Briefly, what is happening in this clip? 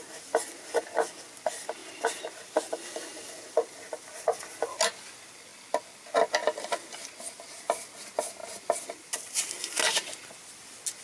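Irregular light clicks and taps of hands and a screwdriver working on a Stratocaster-style guitar's pickguard and tremolo spring cavity, scattered through with a few small clusters and a handful of sharper knocks.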